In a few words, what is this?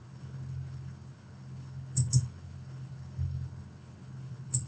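computer mouse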